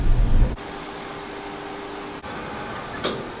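Low rumble of a moving cable trolley heard from inside its cabin, cutting off abruptly under half a second in. After that only a faint steady hiss with a faint hum, and a brief short sound near the end.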